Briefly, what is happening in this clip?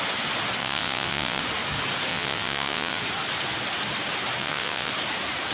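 Heavy rain pouring steadily onto pavement and roofs, a dense even hiss.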